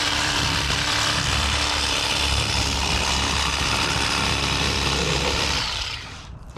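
Electric fillet knife running as its blade cuts along the side of a crappie, a steady motor buzz. It stops about five and a half seconds in.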